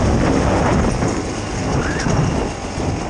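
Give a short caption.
Beta 300 RR two-stroke enduro motorcycle engine, heard from the rider's helmet.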